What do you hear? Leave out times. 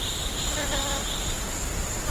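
A flying insect buzzing faintly in passes, its wavering buzz coming and going several times.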